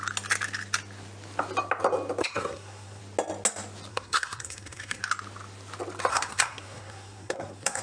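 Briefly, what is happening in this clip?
Eggs being cracked one after another on the rim of a stainless steel mixing bowl: a string of sharp taps and clinks, some with a brief metallic ring, as shells break and the eggs drop into the bowl. A steady low hum runs underneath.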